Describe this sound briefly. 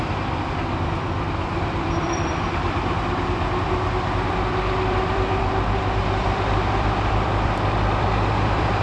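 Diesel engines of a 1941 GE 80-ton switcher locomotive running steadily as it pulls a passenger train slowly toward the listener. The sound grows steadily louder.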